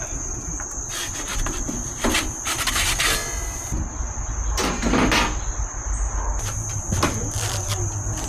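Steady high-pitched insect chorus, with several short scrapes and knocks from items being handled on a table, the loudest just over halfway through.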